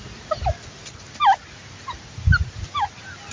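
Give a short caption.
Grey francolin giving soft, faint chirping calls: short notes that drop in pitch, several in quick succession. Low thumps.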